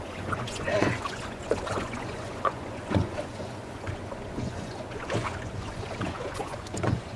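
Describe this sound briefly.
Boat on open water: a low steady hum under wind and water noise, with scattered light clicks and knocks as a conventional rod and reel is worked against a hooked fish.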